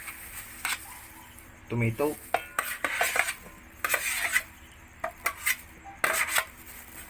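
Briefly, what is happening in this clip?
Metal spoon scraping and clinking against stainless steel bowls in short irregular strokes as chopped vegetables are tipped in and stirred.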